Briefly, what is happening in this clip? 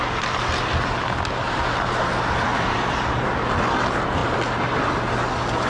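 Ice skates gliding and scraping over the rink, mixed with wind buffeting the moving camera's microphone, over a steady low hum.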